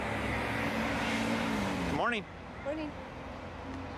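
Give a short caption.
City street traffic.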